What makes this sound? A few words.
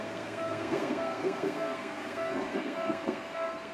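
train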